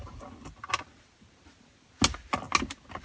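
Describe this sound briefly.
Light metallic clicks and clinks of small screws and a metal screen bracket being handled by hand.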